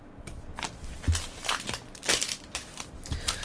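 Soft, scattered crinkling and rustling of a foil trading-card pack wrapper being handled in the hands, growing busier near the end, along with the light slide and click of cards being moved.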